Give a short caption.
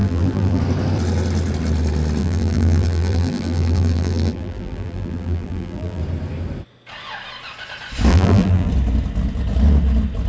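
Hot rod roadster engines idling with a deep, steady tone, broken into several clips by abrupt cuts.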